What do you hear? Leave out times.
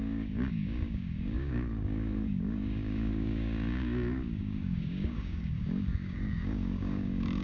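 Dirt bike engine heard up close from the bike, revving up and down over and over as it is ridden around a motocross track, its pitch climbing and falling with each throttle change and gear shift.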